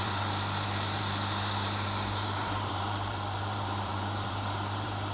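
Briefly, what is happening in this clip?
Hot air rework station blowing a steady hiss of hot air onto a small surface-mount IC to reflow the solder paste beneath it, over a constant low hum.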